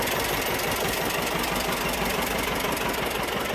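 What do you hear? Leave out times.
John Deere 720 Diesel tractor's two-cylinder diesel engine idling steadily, with a rapid, even beat of firing pulses.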